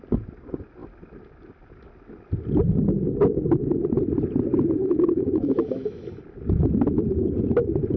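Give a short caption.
Underwater sound of a scuba diver's breathing.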